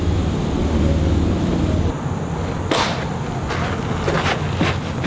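Wind rumbling on the microphone, then a single sudden sharp crack about three seconds in, followed by several shorter clicks and knocks.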